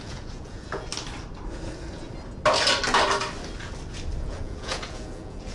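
Footsteps crunching and clinking over loose stones and broken debris on a concrete tunnel floor, with a louder crunch about two and a half seconds in.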